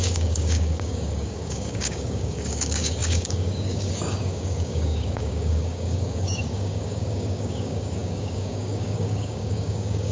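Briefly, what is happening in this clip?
Scattered small clicks and knocks of river pebbles being picked through by hand, over a steady low rumble.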